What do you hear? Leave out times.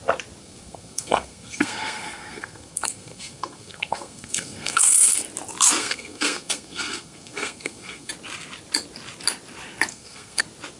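Close-up biting and crisp chewing of a chocolate-coated hazelnut-cream wafer snack.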